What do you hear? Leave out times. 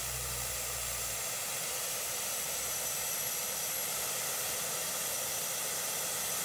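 Homemade jet kart engine with an afterburner running flat out: a loud, continuous rush of jet noise with a high, steady turbine whine.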